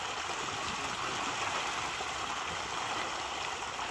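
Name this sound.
fish splashing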